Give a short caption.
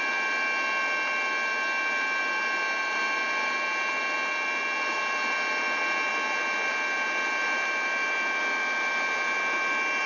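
Helicopter turbine engines running steadily: an unbroken rushing noise with several high whining tones held over it.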